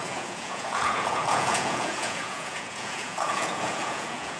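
Bowling alley din: a steady rolling rumble of bowling balls on the wooden lanes, with a few sharp clatters of pins being hit about two seconds in, over faint background voices.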